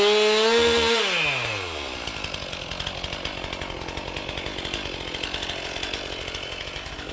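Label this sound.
chainsaw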